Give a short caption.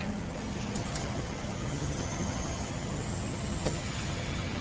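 Steady low rumble of city street traffic.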